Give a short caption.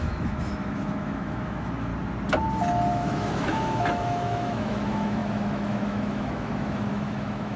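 MTR Island Line M-Train electric multiple unit braking into a station.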